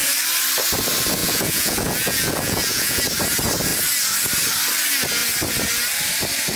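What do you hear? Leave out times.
Handheld angle grinder with a sanding disc sanding a wooden stair rail. The hiss of the disc on the wood runs throughout, and the motor's pitch dips and recovers as the disc is pressed into the wood and eased off.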